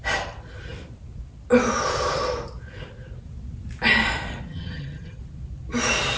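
A woman exhaling hard from exertion, four breaths blown out about every one and a half seconds in time with her dumbbell front raises.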